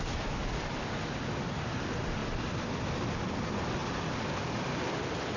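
Steady, loud roar of breaking ocean surf, with wind buffeting the microphone.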